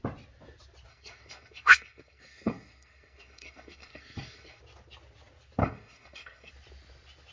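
Shetland sheepdog puppy panting while it scampers about on carpet, with a few dull thumps and one sharper knock about two seconds in.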